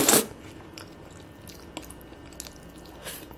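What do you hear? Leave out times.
Close-miked slurping and eating of bibimmyeon noodles.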